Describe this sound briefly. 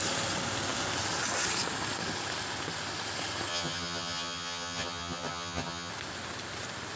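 A motor vehicle passes on a wet road.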